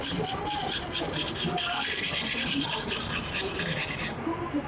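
Santoku blade scraped back and forth on a whetstone in quick strokes, about five a second, growing denser about two seconds in and stopping abruptly a little over four seconds in. It is the grinding of the knife's stepped edge into a smooth convex clamshell (hamaguri) edge.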